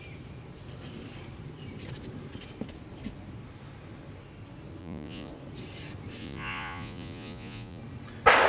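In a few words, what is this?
gunshot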